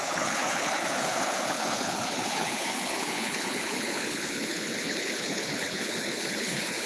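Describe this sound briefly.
Shallow creek water running steadily over rocks and stones.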